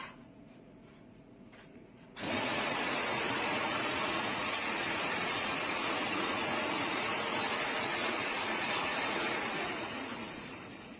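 Toroidal coil winding machine running: its shuttle ring starts suddenly about two seconds in, runs loud and steady for about seven seconds, then slows and fades out over the last two seconds.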